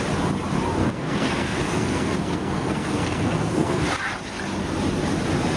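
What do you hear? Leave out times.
Fire hose stream spraying water onto a burning car, a loud steady rushing hiss of water hitting the car body as the flames are knocked down to steam.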